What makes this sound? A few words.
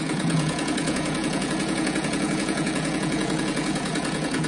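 sewing machine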